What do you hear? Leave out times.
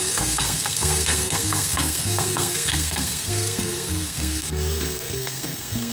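Onion and ginger sizzling in hot annatto oil in a nonstick wok, with a wooden spoon stirring and clicking against the pan many times; later the pan holds boiled beef tripe, lung and heart being stirred and sizzling.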